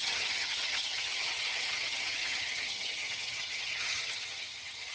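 Pieces of rohu fish sizzling in hot oil in a kadai as they are laid in. The sizzle starts suddenly just after the start, holds steady and eases slightly near the end.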